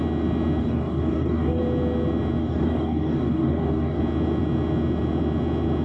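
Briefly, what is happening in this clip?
Steady jet airliner cabin noise at a window seat during the climb after takeoff.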